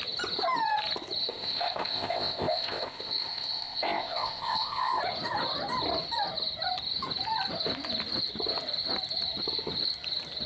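Kitten mewing: a string of short, high cries that rise and fall, thickest in the middle. There is a single sharp knock about three and a half seconds in, over a steady high pulsing tone.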